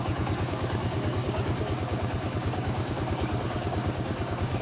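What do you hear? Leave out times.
Engine-driven sugarcane juice crusher running at a steady speed, its engine and belt-turned rollers making an even, rapid low beat.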